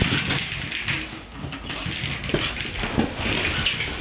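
Small dog playing with a treat-dispensing ball on the floor: a steady scuffling noise with scattered short knocks.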